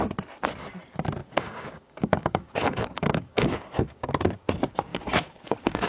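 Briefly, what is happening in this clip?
The cardboard panels and clear plastic window of a Funko Pop box being pulled apart and handled.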